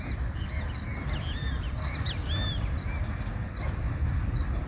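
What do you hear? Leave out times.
Birds calling.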